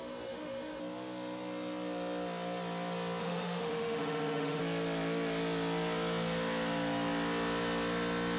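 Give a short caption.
Small-block V8 of a square-body Chevrolet street-stock pickup running at full throttle while pulling a weight-transfer sled.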